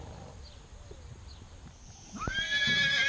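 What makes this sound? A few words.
horse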